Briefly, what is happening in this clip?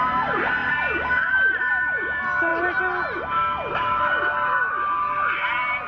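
Fire truck sirens sounding together: a fast, repeating downward-sweeping yelp overlaid with slower rising-and-falling wails.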